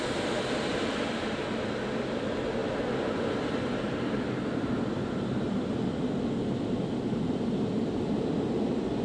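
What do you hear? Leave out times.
Aquatus Prime automatic car wash gantry running its air-dryer blowers over the car, heard from inside the cabin as a loud, steady rush.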